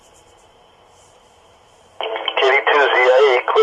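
About two seconds of near silence on the channel, then an amateur operator's voice comes through a handheld transceiver's small speaker over the 2-meter FM repeater, thin and narrow-band, signing off with "clear".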